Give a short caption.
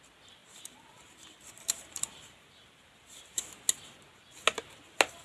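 Double-pointed knitting needles clicking against each other as stitches are worked on a set of five needles: faint, irregular sharp clicks.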